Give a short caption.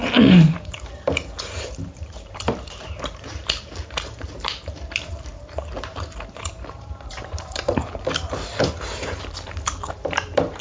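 Close-up chewing and mouth sounds of people eating mutton biryani with their hands: soft crunches, smacks and small clicks throughout.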